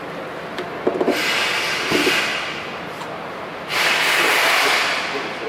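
Plastic protective film rustling and rubbing, in two bursts of hissing noise about a second and a half each, preceded by a few small clicks.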